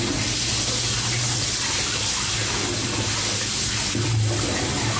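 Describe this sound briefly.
Kitchen tap running steadily into the sink while pieces of cut fish are rinsed under it.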